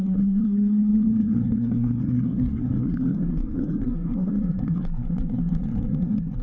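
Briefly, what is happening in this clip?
Cromotor electric hub motor of a Qulbix Raptor e-motorbike whining as the bike pulls away.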